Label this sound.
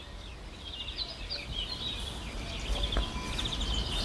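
birds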